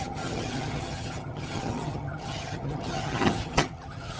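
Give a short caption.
Paper towel rubbing around the inside of a STAUB enamelled cast-iron pot, wiping off the oil left from seasoning.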